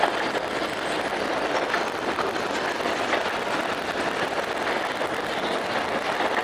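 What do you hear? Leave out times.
Freight cars of a metre-gauge freight train rolling past, a steady noise of steel wheels on the rails with scattered clicks.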